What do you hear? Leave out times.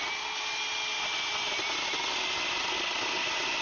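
Small handheld electric chainsaw cutting through a wooden plank: a steady high motor whine that sags slightly in pitch now and then as the chain bites into the wood.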